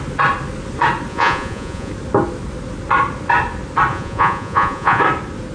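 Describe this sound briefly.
Wooden fidget stick with steel weights in its tips flipping end over end, its ends clacking on a stone countertop.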